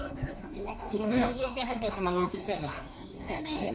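A group of people talking over one another, several voices at once with no single speaker standing out.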